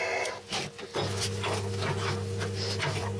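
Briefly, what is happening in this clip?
Electric drill boring through a steel bar, the motor running steadily as the bit cuts.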